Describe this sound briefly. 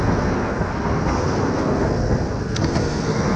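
Electric go-kart driving at speed.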